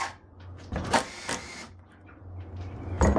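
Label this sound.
compressed air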